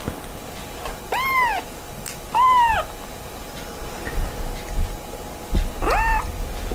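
Young kitten mewing three times, short high mews that rise and fall, in protest at having its claws trimmed. A single sharp click comes between the first two mews.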